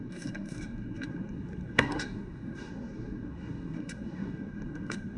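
Light clicks and taps from handling a small plastic battery charger case and a precision screwdriver, with one sharper click about two seconds in, over a steady low hum.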